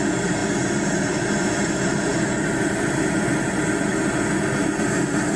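Loud steady mechanical drone with a constant hum of several held tones, like a large engine running without change.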